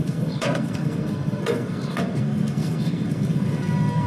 Toplicin venac, water dripping, Belgrade